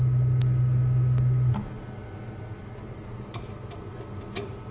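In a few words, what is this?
ratchet wrench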